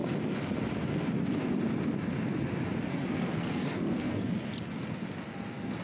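Wind rushing over a camera microphone riding on a fast electric scooter: a steady, rumbling rush that eases a little about four and a half seconds in.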